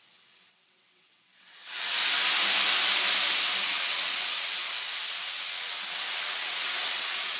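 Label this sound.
frying pan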